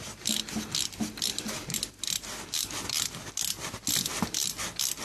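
Socket ratchet clicking in uneven runs, about three clicks a second, as it turns out the 17 mm engine oil drain plug of a 2001 Honda Foreman 450 ATV.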